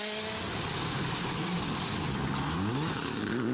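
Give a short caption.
Rally cars driven hard on a gravel stage, one after another: their engines rev up again and again and drop back at each gear change or lift, with gravel and tyre noise under them.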